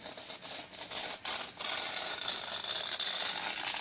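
Fingernails scratching and rubbing on the glittery rim of an egg-shaped Easter plaque: a dry, scratchy sound that becomes more continuous and louder in the second half.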